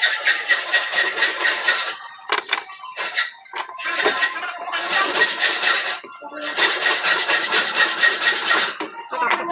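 A hand tool rasping across wooden quarter-round molding as it is trimmed by hand. There are several long strokes of a second or two, with shorter strokes between them.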